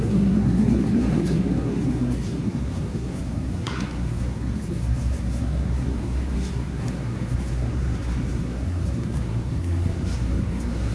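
Graphite pencil scratching faintly on paper in small drawing strokes, over a low steady hum, with one slightly sharper tick of the pencil about three and a half seconds in.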